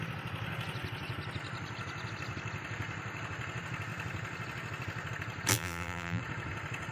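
An engine running steadily as a low drone, with one sharp snap about five and a half seconds in as a slingshot's bands are released to loose a shot.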